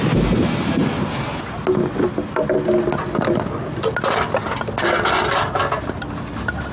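Litter being stuffed by hand into a plastic shopping bag: the bag rustles while cans, bottles and cups knock and clink against each other in many short, irregular clinks.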